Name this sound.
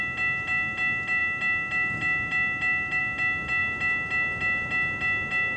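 train horn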